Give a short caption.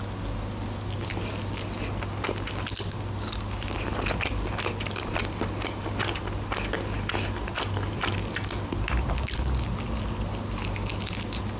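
Close-miked chewing and biting of a chicken wing: a steady run of small crisp clicks and crunches from the mouth.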